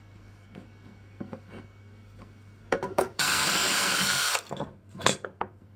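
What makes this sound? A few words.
cordless drill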